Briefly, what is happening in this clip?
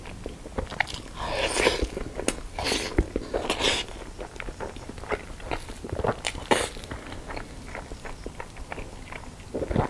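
Close-miked chewing and biting of soft cream-filled sponge cake, in irregular bursts.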